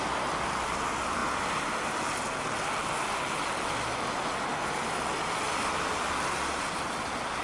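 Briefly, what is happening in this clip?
Road traffic on a city street.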